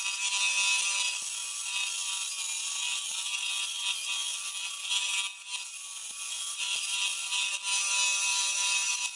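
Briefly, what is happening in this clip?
Vertical bandsaw cutting thick aluminium angle plate, the blade running through the metal along a curved line with a steady, high-pitched hiss and a few faint steady tones underneath.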